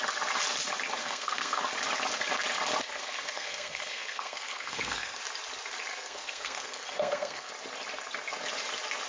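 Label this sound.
frying oil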